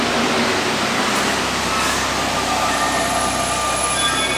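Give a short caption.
Rubber-tyred Paris Métro line 4 train running along the platform.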